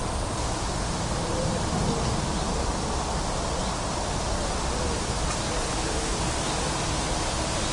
Off Whorlton Lane, Woolsington, UK - Area around source of Ouseburn
Recording in trees on bridle path off Whorlton Lane, near source of Ouseburn river near Newcastle Airport. Bird call in trees, wind in trees, aeroplane overhead. Recorded on Sony PCM-M10
Newcastle upon Tyne, UK, 21 August 2016